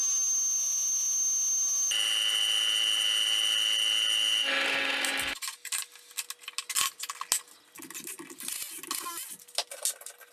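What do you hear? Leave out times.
Workshop handling noise of light clicks and taps.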